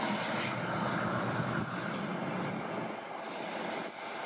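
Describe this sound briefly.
Fendt 5220 E combine harvester running as it harvests wheat: a steady drone of engine and threshing machinery.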